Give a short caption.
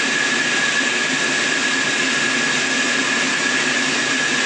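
Band sawmill running steadily while its band blade cuts through a large log: a continuous machine noise with a steady high whine held throughout.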